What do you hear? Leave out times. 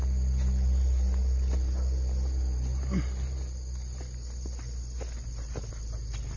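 Footsteps on a dirt and grass track, irregular crunches and taps, over a steady high-pitched insect chorus of cicadas or crickets, with a low rumble underneath.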